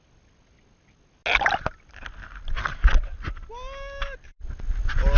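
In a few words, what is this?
camera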